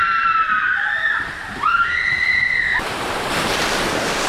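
Two long, high screams from riders in an enclosed tube water slide. About three seconds in they give way to a rush of splashing water as the inner tube shoots out into the open runout.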